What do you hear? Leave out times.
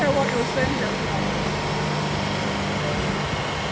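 Steady low mechanical hum of a refrigerated trailer's cooling unit running.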